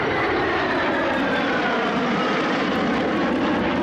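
Jet engines of a close three-ship formation (Fiat G.91, AMX and Tornado) flying past: loud, steady jet noise with a whine that slowly falls in pitch as they go by.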